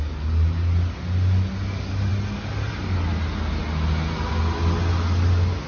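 A motor vehicle's engine running close by: a loud, low hum whose pitch steps up and down several times.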